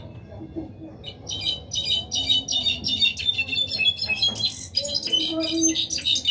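Caged brown-backed solitaire (Mexican jilguero) singing: a long, rapid run of high notes that starts just over half a second in and goes on with a short break near the middle.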